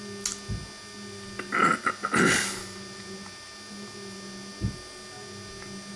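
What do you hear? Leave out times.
Steady low electrical hum.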